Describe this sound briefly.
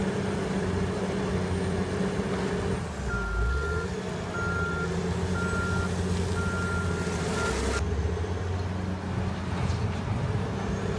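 Caterpillar 980 wheel loader's diesel engine running under load.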